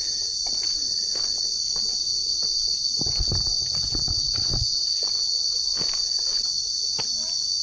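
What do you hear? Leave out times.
Steady high-pitched buzzing chorus of forest insects. Scattered short clicks and knocks run through it.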